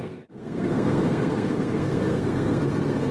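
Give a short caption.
Steady engine, tyre and wind noise inside the cab of a square-body pickup truck driving at highway speed.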